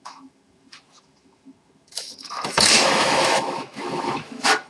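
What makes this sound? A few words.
printer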